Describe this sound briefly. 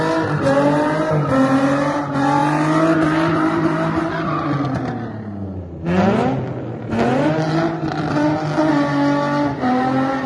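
Car drifting.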